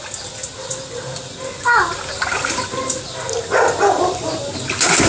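Light water sloshing in a plastic water tank, then about five seconds in a sudden loud splash as a child jumps into the water-filled tank.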